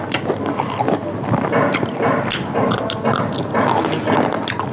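Close-miked chewing of rice and spicy pork curry: irregular wet smacks and clicks of the mouth.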